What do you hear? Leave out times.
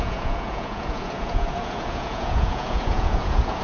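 Electric tram pulling away and rolling past, with a steady whine and rumble.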